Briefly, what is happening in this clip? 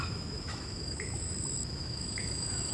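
Insects shrilling steadily, one high tone constant and a higher one pulsing, over a low background rumble.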